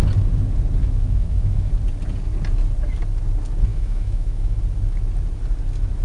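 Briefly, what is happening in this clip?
Volkswagen car on the move, heard from inside the cabin.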